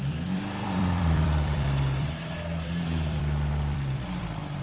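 Toyota Hilux pickup's engine revving up and held high as the truck tries to drive out of soft sand with its wheels digging in, then easing off a little after four seconds.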